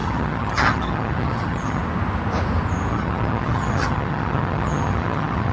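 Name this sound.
bird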